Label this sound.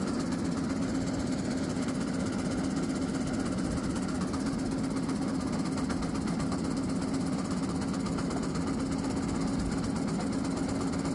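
railcart engine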